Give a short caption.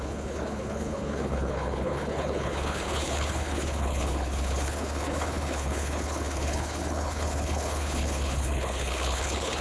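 Caterpillar tracked hydraulic excavator's diesel engine running under load as it digs and swings its bucket, the engine note rising and falling with the work, with a few short louder rushes of noise.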